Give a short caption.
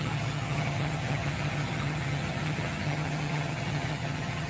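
Sawmill band saw running steadily with a low, even drone.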